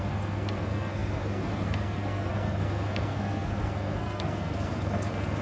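Chicken and vegetable curry boiling in a frying pan on a gas stove: a steady hiss with a few faint pops, over a constant low hum.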